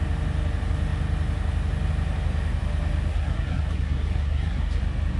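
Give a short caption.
Diesel engine of heavy site plant idling steadily, a low, even rumble.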